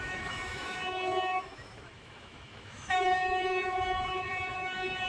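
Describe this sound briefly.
Train horn sounding over the running noise and wheel clatter of a moving passenger train.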